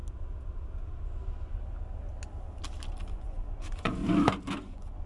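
Steady low rumble inside an Amtrak Superliner sleeping car, with a few faint clicks and, about four seconds in, a brief rattling clatter from a hand working at the base of the seat.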